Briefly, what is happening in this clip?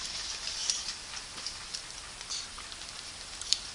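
Black-and-gold howler monkeys drinking from a shallow water basin.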